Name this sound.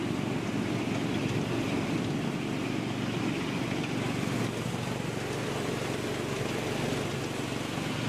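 miniature train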